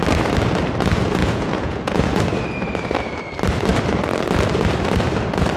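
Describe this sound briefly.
Mascletà pyrotechnics: firecracker strings going off in a dense, unbroken crackle of sharp bangs, with aerial fireworks bursting overhead.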